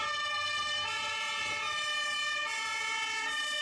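German fire engine's two-tone siren (Martinshorn), switching back and forth between a higher and a lower steady pitch, each held just under a second.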